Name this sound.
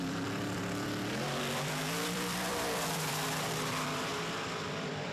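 race truck engine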